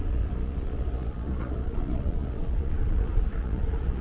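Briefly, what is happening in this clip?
Toronto subway train running along the track at speed, heard from inside the car: a steady low rumble with a faint hum.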